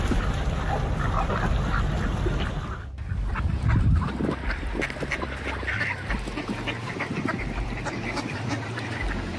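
A crowd of mallard ducks quacking and calling over one another, with a brief loud low thump about three and a half seconds in.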